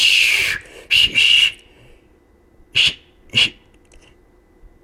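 A man whistling breathily, more air than tone: two longer airy whistles in the first two seconds, then two short puffs around the middle.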